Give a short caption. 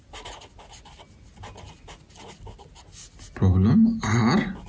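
A pen writing on paper, heard as faint, quick scratching strokes.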